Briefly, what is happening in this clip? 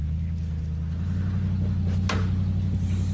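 Nissan Y62 Patrol's 5.6-litre V8 running at low revs as it crawls up over rocks.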